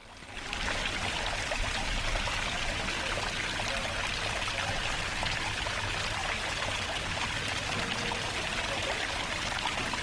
La mondialement célèbre fontaine des éléphants de Chambéry en l'honneur du conte De Boigne .
6 October 2022, 16:30